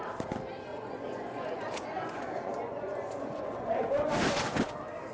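Background crowd chatter, with knocks and rustling from a phone camera rubbing against clothing. A loud scraping rustle about four seconds in.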